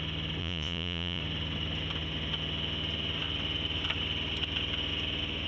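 Sailboat's engine running steadily as the boat motors along under power, a constant even drone.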